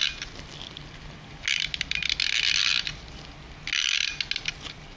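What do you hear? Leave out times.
Winding key of a vintage German mechanical clock being turned in short strokes. Each stroke gives a burst of rapid ratchet clicking from the mainspring's click and ratchet wheel.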